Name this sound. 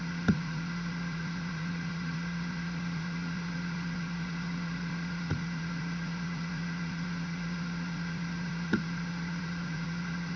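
hard drive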